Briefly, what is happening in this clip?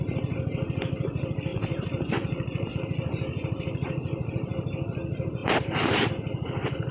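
A small engine running steadily in the background with a fast, even pulse. Over it come occasional sharp metal clicks.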